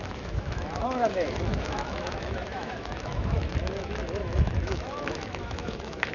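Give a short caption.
People talking in the background.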